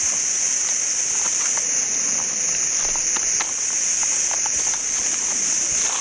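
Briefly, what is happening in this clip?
Steady high-pitched insect drone, with small scattered ticks and scrapes of soil as a Christmas Island red crab digs in its burrow.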